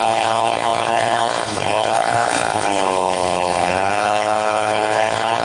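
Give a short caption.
Stihl two-stroke chainsaw cutting into a mahogany log.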